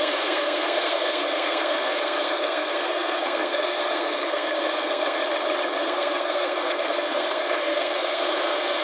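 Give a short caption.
Tractor-driven thresher threshing chickpea plants: the thresher's drum and sieves rattle and drone steadily, over the tractor's diesel engine running under load.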